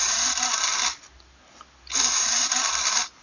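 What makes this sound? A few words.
servo motor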